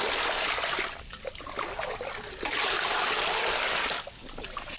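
Water poured in a stream into a metal basin of plucked whole chickens, splashing over them as hands rinse them. It comes in two pours, the second starting about two and a half seconds in and louder, with lighter sloshing between and after.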